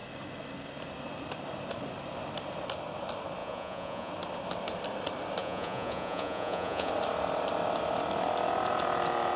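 KATO N scale model train (Rhaetian Railway ABe 8/12 'Allegra') running close by on sectional track: a small electric motor's whine and gear hum growing louder, with the wheels ticking irregularly over the rail joints.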